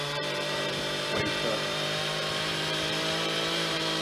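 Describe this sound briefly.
Chainsaw running steadily as a tree is felled, heard from a distance.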